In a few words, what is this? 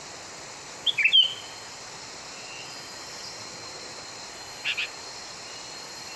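bulbul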